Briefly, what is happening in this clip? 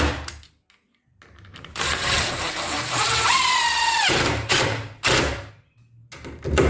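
Cordless drill-driver driving screws through the metal stud into the timber head rail.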